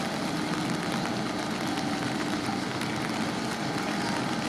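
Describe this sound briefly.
Fire engine idling: a steady low engine hum under an even hiss.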